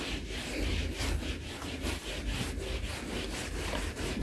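Cloth rubbed in quick back-and-forth strokes over a quilted fabric mattress, making faint swishing at about three strokes a second, then stopping near the end. The cloth is wrapped tightly round a pan lid, whose knob serves as the handle.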